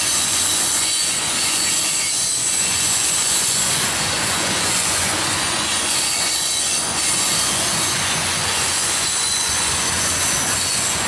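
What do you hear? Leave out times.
Loaded ethanol tank cars of a freight train rolling past, a steady rumble and clatter of steel wheels on rail with thin high-pitched wheel squeal.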